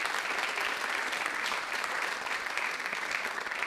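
Theatre audience applauding, a dense, steady clapping that begins to ease off near the end.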